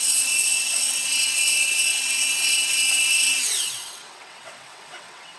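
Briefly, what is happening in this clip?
LX-16A servo's geared motor driving a rover wheel: a faint whirr.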